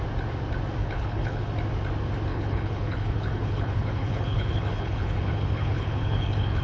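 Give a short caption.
Diesel locomotives idling: a steady low hum with a regular light ticking on top.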